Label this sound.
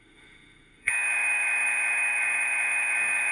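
arena horn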